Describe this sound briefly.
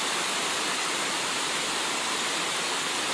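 Waterfall rushing, a steady noise of falling water.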